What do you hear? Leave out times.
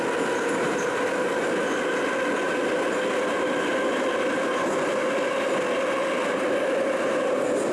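Ezh3 metro train running through a tunnel, with the rumble of its wheels on the rails and a whine from its traction motors.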